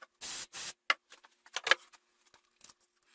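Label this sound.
spray can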